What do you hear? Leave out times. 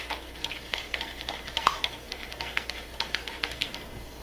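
A spoon stirring a thinned marinade in a small plastic tub, clicking and scraping irregularly against the sides.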